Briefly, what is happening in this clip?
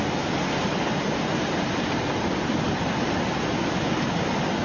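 Loud, steady rushing of a flash-flood torrent.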